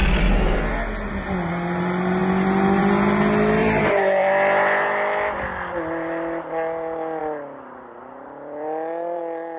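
A vehicle engine revving, loudest about three and a half seconds in; its pitch dips and climbs again near the end.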